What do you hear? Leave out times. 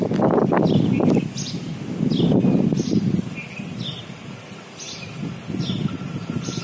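Express passenger train passing at speed behind a ZCU-30 diesel-electric locomotive.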